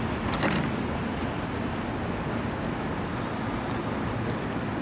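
Kawasaki R160B subway train at the platform: its doors shut with a sharp knock about half a second in, over a steady rumble of the train's equipment; faint high whining tones set in after about three seconds as the train begins to pull out.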